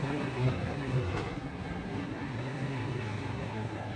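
Serpento Falcon 150's single-cylinder, air-cooled 150 cc four-stroke engine running, with a couple of light throttle blips in the first second or so, then steady as the bike pulls away.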